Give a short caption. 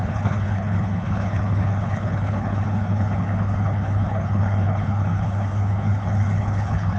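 John Deere S790 combine harvester running while harvesting wheat.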